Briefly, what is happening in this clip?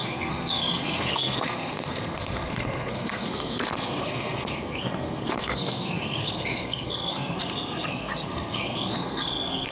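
Many short, high bird chirps throughout over a steady outdoor background hiss.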